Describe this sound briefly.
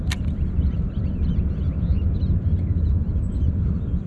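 Outdoor ambience on open water: a steady low rumble of wind on the microphone.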